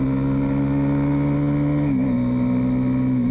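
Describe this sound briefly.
A KTM RC single-cylinder sportbike engine running hard under the rider at track speed. The revs rise and fall through the corners, with sudden jumps in pitch a few times as gears change, over a steady rush of wind noise.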